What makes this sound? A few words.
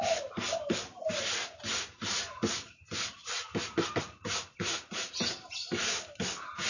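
wire brush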